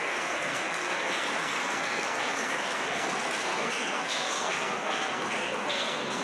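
Spectators applauding after a table tennis point: dense, steady clapping that lasts several seconds.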